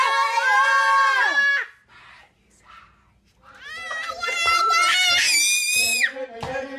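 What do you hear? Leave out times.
A toddler and adults shouting long, drawn-out calls in turn, call and response.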